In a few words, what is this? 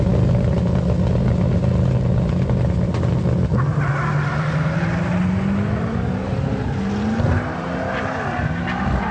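race car engine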